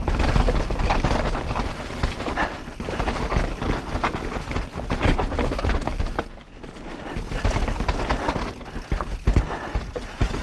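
Mountain bike descending a rocky, rooty trail: tyres clattering over stones and roots, with the bike rattling in a dense, uneven run of knocks. The clatter eases briefly about six and a half seconds in.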